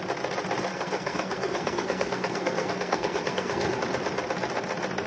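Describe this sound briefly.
Usha Janome Wonder Stitch electric sewing machine running steadily and faintly, its needle stitching rapidly in straight-stitch free-motion embroidery.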